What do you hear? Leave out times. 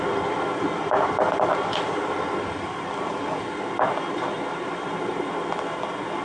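Sharp taps of a glue marker's tip dabbed against a stretched canvas, some single and some in quick runs of several taps.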